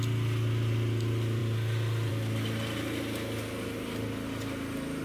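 A steady low mechanical hum, like an engine running, with a few faint light ticks above it.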